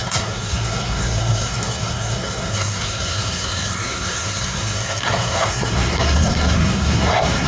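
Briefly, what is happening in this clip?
Diced potatoes and chopped green beans sautéing with browned meat and tomato and pepper paste in a stainless steel pot: a steady light sizzle, with a metal spoon clicking and scraping against the pot as they are stirred.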